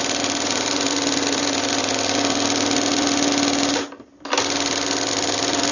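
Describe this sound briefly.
Industrial embroidery sewing machine running steadily at speed, stitching gold cord embroidery into fabric guided by hand, with a constant motor hum under the stitching clatter.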